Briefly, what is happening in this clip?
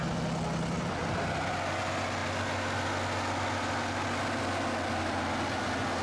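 Tatra 8x8 trial truck's diesel engine running hard under load as the truck crawls through mud and up a slope.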